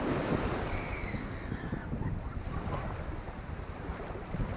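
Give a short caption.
Wind buffeting the camera microphone over small waves lapping at the shoreline.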